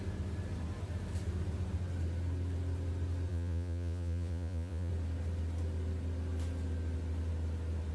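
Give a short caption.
Interior running noise of a Scania CityWide LF 12 CNG low-floor city bus on the move: a steady low drone from its compressed-natural-gas engine and the road, with fainter whining tones that glide up and down as the bus speeds up and slows.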